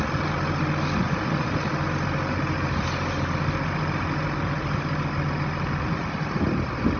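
Case IH Magnum 285 tractor's diesel engine idling steadily.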